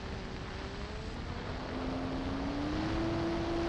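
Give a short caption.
ParkZone Corsair RC plane's electric motor and propeller whining steadily under a heavy rush of wind on the onboard microphone.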